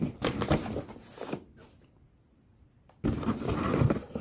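Cardboard box flaps being pulled open by hand, the cardboard scraping and crackling. It stops for about a second and a half in the middle, then starts again.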